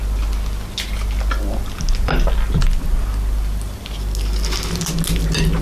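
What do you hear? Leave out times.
Boiled prawn shells being peeled by fingers.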